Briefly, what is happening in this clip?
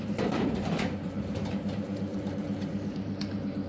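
Washing up at a metal kitchen sink.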